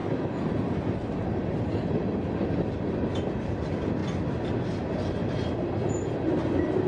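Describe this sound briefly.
Herzog gondola cars of a freight train rolling past, steel wheels clicking over the rail joints in a steady clatter.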